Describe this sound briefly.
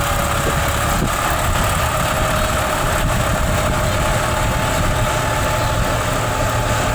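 Combine harvester's diesel engine and threshing machinery running steadily while it harvests rice in heavy mud, with a few brief knocks along the way.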